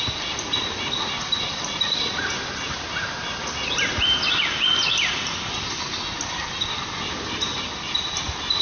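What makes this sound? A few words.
bird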